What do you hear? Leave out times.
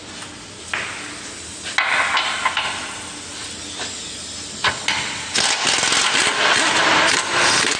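Hand tools working on a car's front suspension: sharp metal knocks and clanks.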